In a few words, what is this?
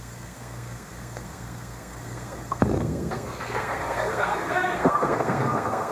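bowling pins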